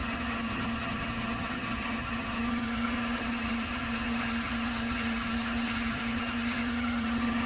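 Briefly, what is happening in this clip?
Bench buffer motor running steadily while the sole of a metal fairway wood is polished on an unstitched sisal buffing wheel charged with black rouge.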